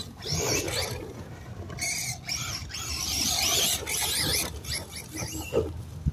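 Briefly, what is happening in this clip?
Traxxas Slash 2WD electric RC truck, on 32-pitch 16/56 gearing, driven on sandy dirt in several bursts of throttle: a high-pitched motor and gear whine rising and falling in pitch, with the hiss of the tires throwing sand.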